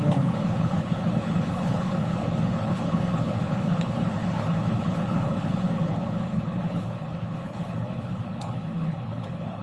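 Steady low hum and rush from the stove while dried noodles boil in a wok of water, with a few faint clicks of wooden chopsticks stirring them.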